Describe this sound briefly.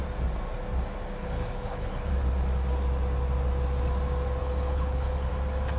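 Converted electric pickup truck driving, heard from inside the cab: a steady low road-and-wind rumble with a single thin whine from the 27-horsepower DC motor drivetrain.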